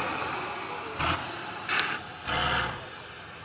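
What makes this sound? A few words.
truck engine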